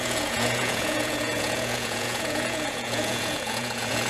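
Longarm quilting machine running and stitching steadily at an even pitch, its needle sewing a wavy line along an acrylic wave ruler.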